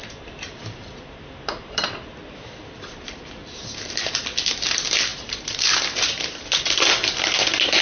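A baseball card pack's wrapper crinkling and tearing as it is ripped open, starting about three and a half seconds in and running on in a dense rustle. A few faint taps of cards being handled come before it.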